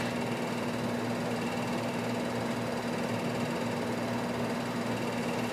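Milling machine motor running with a steady hum.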